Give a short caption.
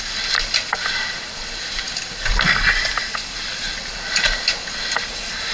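Mountain bike ridden fast over a bumpy dirt forest trail: irregular sharp clicks and rattles from the bike over the bumps, over a faint steady rush of tyres and air.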